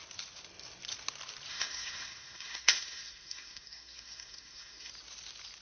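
Longan tree leaves and branches rustling and crackling as a hand handles heavy fruit clusters, with one sharp click about two and a half seconds in. A faint, steady high tone runs through the second half.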